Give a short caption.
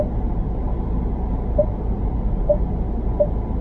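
Seven short single-pitched beeps at uneven intervals, key tones from a car's navigation touchscreen as an address is keyed in, over the steady low rumble of the car cabin.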